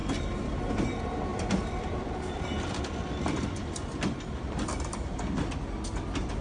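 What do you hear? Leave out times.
Diesel locomotive passing slowly with a steady low rumble.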